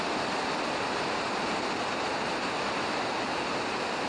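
Steady rushing noise of river water, with wind blowing.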